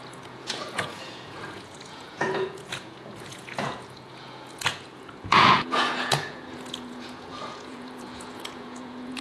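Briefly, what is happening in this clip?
Kitchen work: irregular knocks and clinks of utensils against dishes and pans.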